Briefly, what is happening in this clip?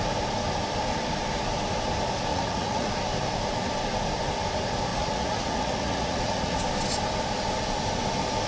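Steady low machine hum from workshop equipment.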